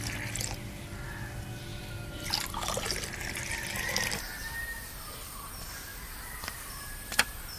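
Buttermilk poured from a jug into glass tumblers, a liquid stream splashing for about two seconds starting near two and a half seconds in. One sharp click near the end.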